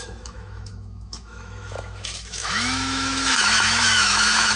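Battery electric gravity salt grinder switching on about two and a half seconds in: its small motor runs with a steady whine while the ceramic burr crunches pink salt crystals in a dense crackle.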